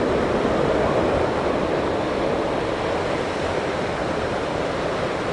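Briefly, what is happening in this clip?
Steady wash of surf breaking on a sandy beach, mixed with wind, an even noise with no single waves standing out.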